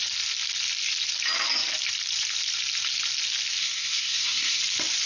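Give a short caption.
Sliced onions sizzling in hot oil in a large aluminium pot, a steady frying hiss.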